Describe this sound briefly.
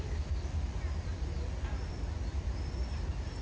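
Outdoor background noise with a steady low rumble, and faint short high bird chirps scattered through it.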